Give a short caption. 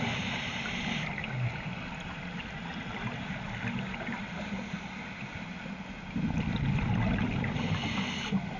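Scuba diver breathing through a regulator, heard underwater.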